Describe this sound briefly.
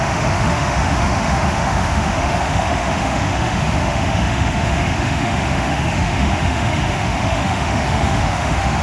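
Nugget Falls, a large waterfall, pouring down a rock face: a steady, unbroken rush of falling water.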